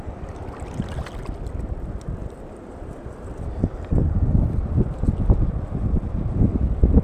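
Wind buffeting the microphone: a low rumble that gets louder and gustier about halfway through, with a few faint clicks near the end.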